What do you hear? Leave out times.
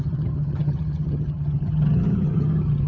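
Street ambience.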